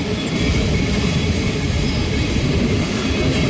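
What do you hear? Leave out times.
Train rolling past: a loud, steady rumble of rail cars with wheels clicking over rail joints.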